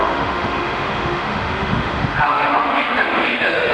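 A loud, steady low rumbling noise fills a pause in a man's talk, and from about halfway through a man speaks again into a microphone over it.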